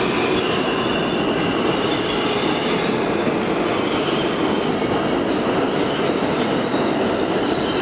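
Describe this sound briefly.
A New York City Subway R160 train running along the tracks through a station, with a steady loud rumble of wheels on rail.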